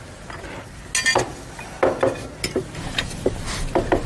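Cutlery and serving spoons clinking and knocking against china plates and bowls as dishes are served and passed around a dinner table: about ten short clinks, a quick cluster about a second in, then more spaced out.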